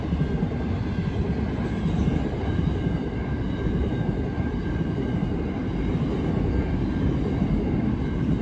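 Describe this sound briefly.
Freight train wagons rolling past close by: a steady rumble of steel wheels on the rails.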